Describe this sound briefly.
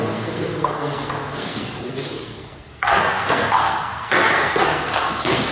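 Light pings of a table tennis ball, a string of short clicks at irregular intervals, with voices in the background.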